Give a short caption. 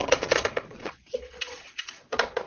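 Plastic parts of a Riccar 8900 upright vacuum being handled and pressed into place on its underside: scattered clicks and short scrapes as a part is fitted over its grooves and lined up for the screws.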